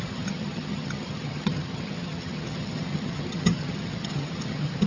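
A few soft clicks and knocks, the loudest about three and a half seconds in, over a quiet background.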